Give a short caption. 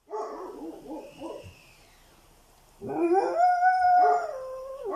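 A dog barking and howling in several bouts.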